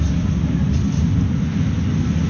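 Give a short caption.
Tatra T3 tram (MTTCh rebuild) running along the track, heard from aboard: a steady low rumble of wheels and running gear with a few faint clicks over it.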